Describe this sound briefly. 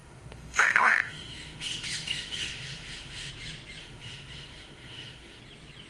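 Indian ringneck parakeet calling.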